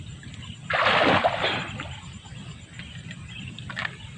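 A single short splash of water at the river's edge about a second in, fading quickly, followed by a few faint clicks near the end.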